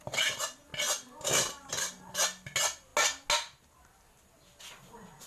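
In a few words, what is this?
pan scraping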